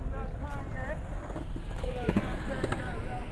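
Wind rumbling on the microphone, with indistinct talk of passers-by and a few scattered clicks of footsteps or wheels on the pavement.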